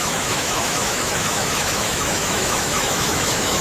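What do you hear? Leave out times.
A car alarm sounds faintly over a steady rushing noise.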